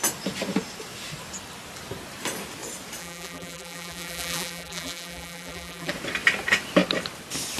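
Free-range chickens, a rooster and a hen, foraging and giving a few faint, short clucks, with a cluster of them near the end.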